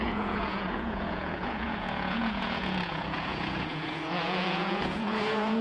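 Rally car engine pulling hard on a tarmac stage. Its pitch falls and rises with gear changes and throttle, then climbs near the end as the car accelerates.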